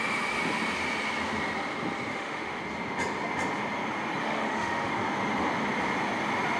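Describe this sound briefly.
West Midlands Metro CAF Urbos 3 tram running past close by, a steady high whine over the rumble of its wheels on the rails, with scattered clicks as it crosses joints.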